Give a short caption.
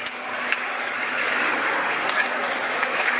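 Stiga rod table hockey game in play: frequent short, sharp plastic clicks and clacks of the puck, figures and rods, over steady background noise with a faint hum.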